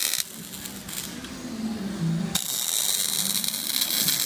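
Robotic MIG welding arc crackling and hissing. It breaks off about half a second in, leaving a lower hum, and strikes up again about two and a half seconds in.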